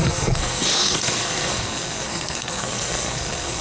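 A person sniffing once through the nose about half a second in, the sniffle of someone with a head cold. A short thump comes just before it, and a few faint clicks follow near the end.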